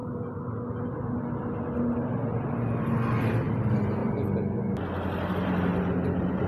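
Steady rumble of motor traffic with a low engine hum, swelling slightly midway.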